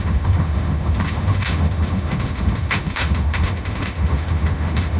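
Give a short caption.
Charcoal fire in a homemade stove crackling, with scattered sharp, irregular pops over a low steady rumble.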